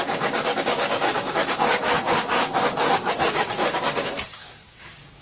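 Handheld butane torch flame hissing with a rapid flutter while it is played over wet acrylic pour paint to bring the cells up, then shut off abruptly nearly four and a half seconds in.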